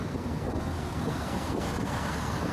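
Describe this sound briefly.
Vehicle carrying the camera driving slowly, its engine running steadily under road and wind noise, with oncoming cars passing close by.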